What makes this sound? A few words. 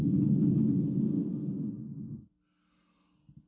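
breath on microphone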